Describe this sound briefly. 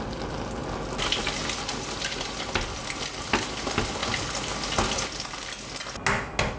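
Chapagetti instant noodles cooking in a pot of dark sauce, with a steady sizzle and wooden chopsticks stirring.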